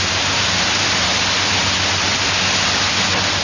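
Steady hiss of falling water spray over a low, steady hum, fading out near the end.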